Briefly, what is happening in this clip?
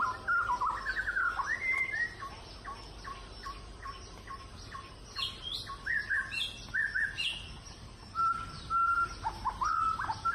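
Birds singing in forest: repeated quick warbling phrases with sliding notes, coming in bursts with short gaps. A steady high insect drone runs underneath.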